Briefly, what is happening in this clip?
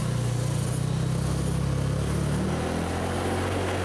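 Honda automatic scooter's single-cylinder engine running at low riding speed.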